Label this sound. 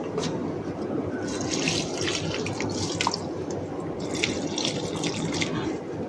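pouring water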